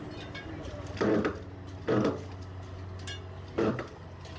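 Three heavy knocks on steel wall formwork panels, the first two about a second apart and the third a second and a half later, over a steady low hum.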